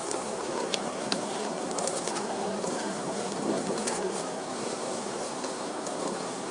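Campfire crackling, with a handful of sharp pops over a steady background hiss.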